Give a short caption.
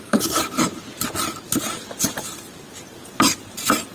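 A kitchen knife chopping red bell pepper on a thick wooden log-slice board.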